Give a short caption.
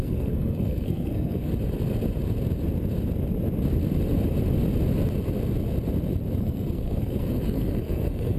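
Wind buffeting the microphone of a camera mounted on a hang glider in flight: a steady low rumble that rises and falls a little.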